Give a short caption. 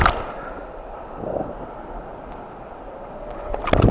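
Ocean water sloshing and gurgling around a camera held in the surf.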